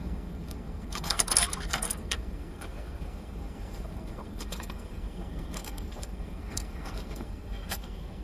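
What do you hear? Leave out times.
Miniature ceramic and metal kitchen pieces clinking and tapping as they are picked up and set down one by one.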